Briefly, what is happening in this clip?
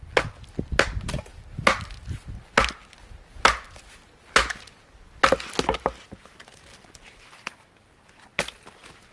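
Bushcraft knife chopping into a half-rotten stick of deadwood, a series of sharp woody knocks: five quick strokes, a short pause.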